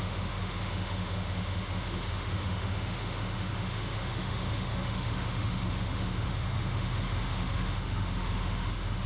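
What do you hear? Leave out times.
Chevrolet 454 big-block V8 idling steadily.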